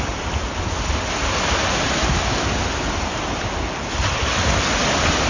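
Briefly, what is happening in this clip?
Small surf breaking and washing up the beach at the water's edge.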